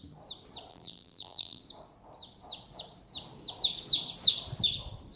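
Newly hatched chick peeping: a rapid string of short, high, falling peeps, about three a second, growing louder past the middle.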